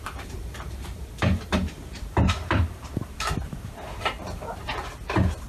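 A series of short knocks or taps, several coming in quick pairs.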